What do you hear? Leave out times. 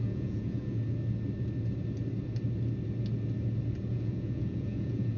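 Steady low rumble inside a jet airliner's cabin: jet engine and airflow noise during the descent toward landing.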